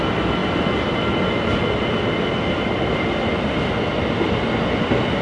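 Train running through the station: a steady noise of the moving train with several faint high steady tones.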